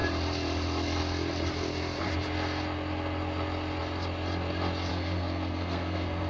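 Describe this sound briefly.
Vehicle engine and road noise heard from inside the cabin while driving.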